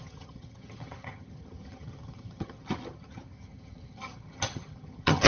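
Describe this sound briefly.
Handling of trading-card packaging.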